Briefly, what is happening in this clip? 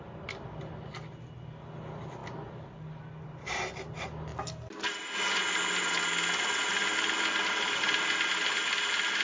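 Bench drill press cutting a hole through a metal bolt clamped in a vise.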